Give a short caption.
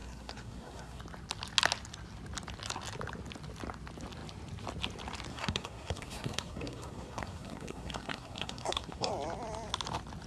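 Several Boxer puppies crunching and chewing dry kibble: a quick, irregular run of small crunches and clicks over a steady low hum.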